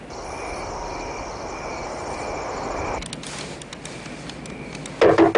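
Crickets chirping steadily in the night air. Near the end come three quick, loud knocks on a wooden door.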